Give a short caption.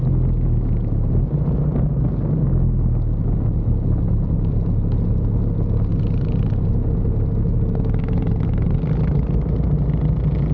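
Mini bike engine running steadily under way.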